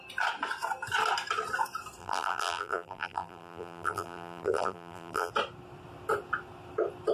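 Irregular sharp clicks and clinks of plastic cable connectors and wires knocking against a steel PC case as power-supply cables are handled and a SATA connector is pushed into place.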